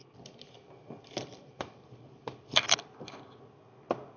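Wet plastic window tint film crinkling and crackling as it is handled against car door glass, with a few sharp clicks, the loudest two close together about two and a half seconds in.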